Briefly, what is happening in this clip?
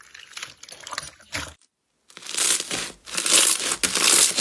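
Aluminium foil crinkling and crackling as hands press and squeeze it over yellow slime.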